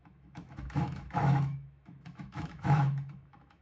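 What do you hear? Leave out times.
Handsaw cutting through a thin wooden strip in a plastic miter box.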